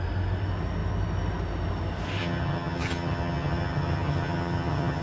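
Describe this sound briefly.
Freight train led by EMD diesel locomotives approaching and passing: a steady low engine rumble that grows louder as it nears.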